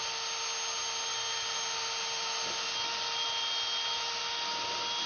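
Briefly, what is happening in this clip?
Bosch rotary hammer running steadily at full speed with a wood drill bit boring into a board, a high motor whine over the hiss of the cutting.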